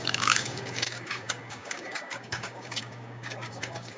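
Eggs being cracked one after another into a bowl of dry cake mix: a run of small shell taps and cracks, with a low steady hum underneath.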